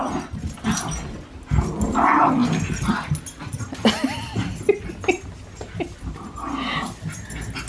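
Miniature schnauzers playing rough, with play growls and a few short, sharp yips about halfway through.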